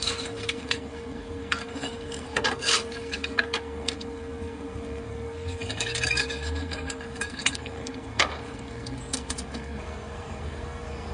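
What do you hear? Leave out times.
Electric chimney blower fan on a miniature steam locomotive running with a steady hum, drawing air for lighting up. Steel tongs clink and wooden firelighting sticks knock as they are dropped into the firebox.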